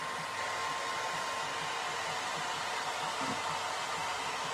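Steady rushing noise of a running blower, with a thin steady whine held throughout. Under it, faint soft regular scraping of a wooden stick stirring two-part resin in a small plastic cup, about four or five strokes a second.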